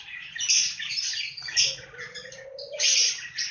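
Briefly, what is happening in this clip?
Caged Fischer's lovebirds chattering: a run of shrill, high chirps and squeaks that come in short bursts, one after another, with brief pauses between runs.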